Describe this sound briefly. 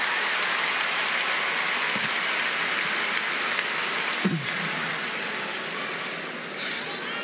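A large audience in an arena applauding, a dense steady clatter of many hands.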